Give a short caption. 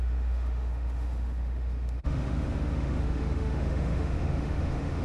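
Yamaha MT-07 parallel-twin motorcycle engine running with a steady low rumble.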